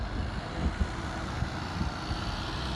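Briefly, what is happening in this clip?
City buses running through a bus interchange: steady engine and tyre noise that swells as a bus drives past.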